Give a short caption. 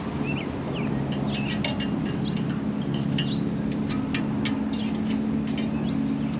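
Hand tool scraping, clicking and tapping against the metal spoon tines of a plug aerator as packed soil is cleaned out of them, in quick irregular strokes with a few sharper knocks. A steady low hum runs underneath.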